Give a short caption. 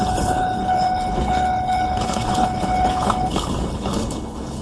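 Vehicle moving slowly on a gravel road, heard from inside the cab: a steady low rumble of engine and tyres.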